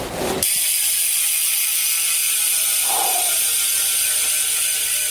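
Bicycle freehub ratchet buzzing steadily as the rear wheel spins freely, the pawls clicking too fast to count.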